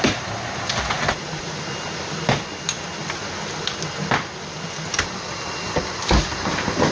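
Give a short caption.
Hand tools striking earth and rock.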